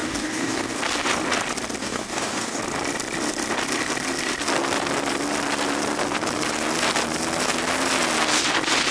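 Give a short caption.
A 1982 Honda ATC185S three-wheeler's single-cylinder four-stroke engine running as it is ridden, its note rising and falling in pitch with the throttle.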